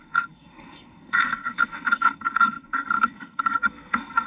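Irregular metallic clicks and scrapes of a small hand tool's tip working a slotted adjusting screw into the steel bore of a tractor hydraulic valve body, sparse at first and busier from about a second in.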